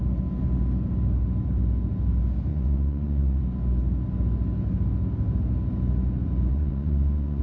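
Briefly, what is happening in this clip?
Lisunov Li-2's twin radial engines running steadily in flight, heard inside the cabin.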